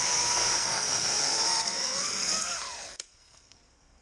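Echo DCS-2500T battery top-handle chainsaw running, its motor whine dipping and then rising again before winding down about three seconds in. A sharp click follows.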